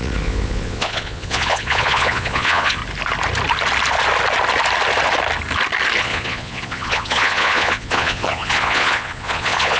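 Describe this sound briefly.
Water sloshing and splashing as a plastic colander is dunked and swished in shallow stream water, the water running through its holes.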